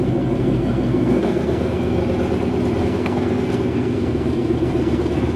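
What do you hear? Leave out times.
M4 Sherman tank running and driving slowly over gravel, its engine working steadily.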